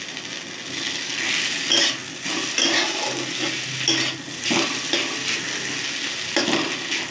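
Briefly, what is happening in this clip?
Okra and onion frying in a kadhai, with a spatula stirring and scraping against the pan in irregular strokes over a steady sizzle.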